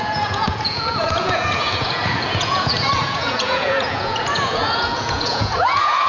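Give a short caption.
Basketball dribbled and bounced on a gym floor amid players' voices calling out, in a reverberant sports hall.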